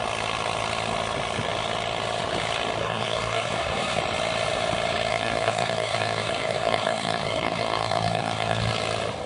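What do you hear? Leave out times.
Ford farm tractor engines running steadily under load, pulling mounted ploughs through the soil.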